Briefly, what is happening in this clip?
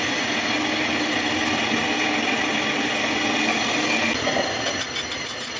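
Metal-turning lathe running steadily as its cutting tool turns a disc-brake part.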